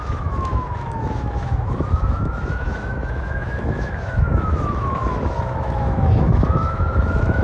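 An emergency vehicle siren wailing, its pitch slowly rising and falling about every four seconds, over a low steady rumble.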